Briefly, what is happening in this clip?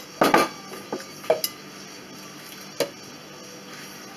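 Kitchenware being handled.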